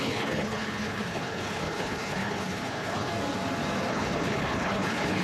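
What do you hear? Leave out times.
A steady mechanical hum from a running engine or machine, with several constant tones, over outdoor noise.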